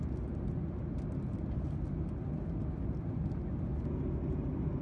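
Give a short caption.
Steady low roar inside the cabin of a Boeing 737-800 in cruise: the drone of its CFM56-7B engines and the rush of air along the fuselage.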